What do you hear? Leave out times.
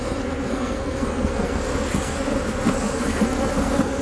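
Honeybees buzzing around an open hive in a steady, dense hum. The colony is queenless and defensive.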